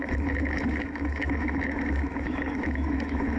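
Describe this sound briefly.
Wind rumble and riding noise on a camera carried on a mountain bike over a rough, rocky singletrack, with many small knocks and rattles from the bumps in the trail.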